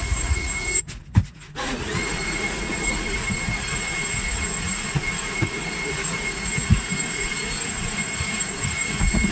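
Beko VRT6221P cordless stick vacuum cleaner running on carpet: a steady motor whine with high fixed tones over rushing air. It cuts out for a moment about half a second in, then whines back up to speed. A few low knocks come through, the loudest near the end.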